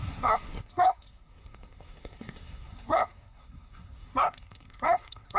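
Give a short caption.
A small dog barking.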